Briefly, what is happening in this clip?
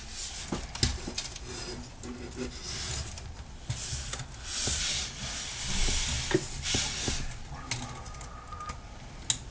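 Plastic Lego Technic parts of a model car clicking, knocking and rattling as it is handled and turned over on a wooden table.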